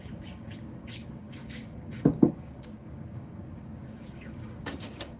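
A pet bird in its cage chirping and squawking now and then, with two quick low thumps a little over two seconds in, the loudest sound.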